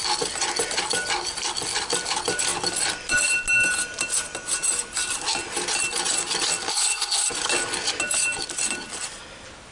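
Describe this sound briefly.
Metal wire whisk beating a wet chocolate mixture of butter, cocoa and milk in a bowl: a steady run of quick scraping clicks of the wires against the bowl.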